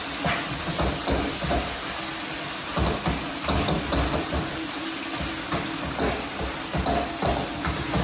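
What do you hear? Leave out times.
Black spatula knocking and scraping in a red non-stick frying pan as minced meat is stirred: irregular clicks.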